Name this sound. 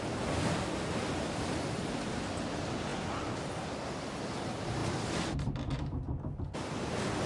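ocean waves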